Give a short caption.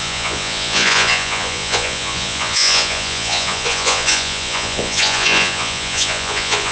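Irregular metal clicks and taps from a pump oil can and handling of a small horizontal stationary steam engine as it is oiled before start-up, over a steady hiss.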